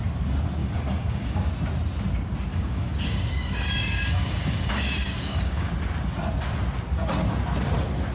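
Freight train cars rolling slowly past with a steady low rumble; from about two and a half to four and a half seconds in, steel wheels squeal on the rails in a cluster of high ringing tones. A short, louder noise comes near the end.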